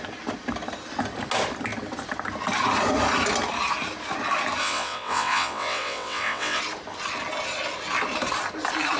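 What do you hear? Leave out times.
Metal spoon stirring thick mashed potatoes in a stainless steel saucepan, scraping against the pan. A few sharp clinks and knocks come between the stirring.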